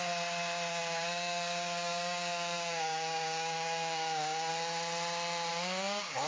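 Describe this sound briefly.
Stihl MS 500i fuel-injected two-stroke chainsaw running at high revs while cutting into a thick beech trunk.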